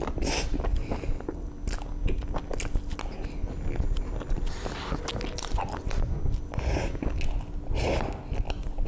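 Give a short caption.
Close-miked eating sounds: wet mouth clicks, smacks and chewing of soft cream and sponge cake. Irregular clicks and scrapes of a metal spoon against a paper cup run through it.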